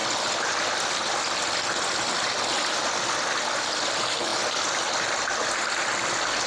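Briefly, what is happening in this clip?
Turmeric gravy boiling steadily in a wok, a constant bubbling sizzle.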